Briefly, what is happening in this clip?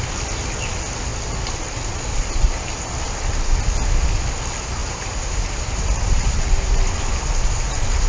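Steady outdoor background noise: an even hiss with a low, uneven rumble underneath and no distinct events.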